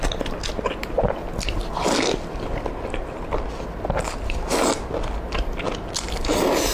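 Close-miked eating of a sauce-dipped fried, meat-filled bun: wet biting and chewing with many small mouth clicks and lip smacks. Three longer slurping sounds come about two seconds in, again a couple of seconds later, and near the end.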